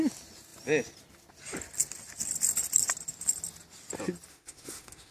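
Pit bull tugging on a leash strap held in its mouth, making short growling sounds.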